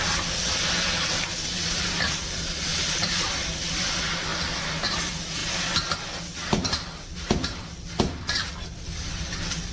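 Noodles and beef sizzling in a hot wok as they are stir-fried and tossed, a steady frying hiss. In the second half several sharp knocks of the utensil striking the wok stand out above it.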